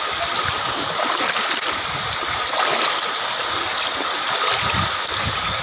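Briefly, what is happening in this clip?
Shallow stream water running over stones.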